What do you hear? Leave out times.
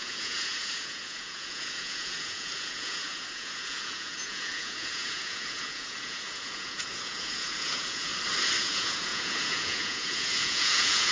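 Sea surf breaking and washing over rocks.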